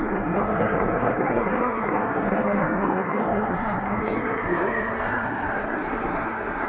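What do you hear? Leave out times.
Boeing 747-400 freighter's four jet engines running with a loud, steady roar on the landing rollout.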